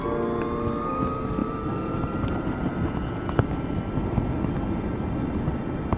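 LiveWire S2 Del Mar electric motorcycle under way: the motor's high whine rising slowly in pitch as it gathers speed, over a steady rush of wind and road noise.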